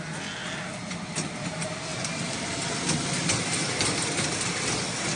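Kiddie ride train running along its small steel track: a steady mechanical rumble with faint clicking.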